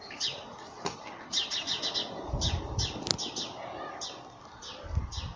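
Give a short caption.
Seagulls fighting: wings flapping in bursts.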